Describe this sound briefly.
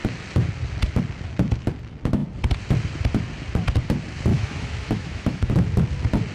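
Japanese aerial firework shells bursting in a rapid barrage: deep booms overlapping with dense cracking and popping of the stars.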